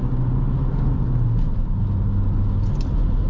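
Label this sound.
car engine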